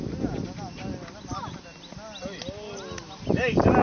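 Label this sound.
human voices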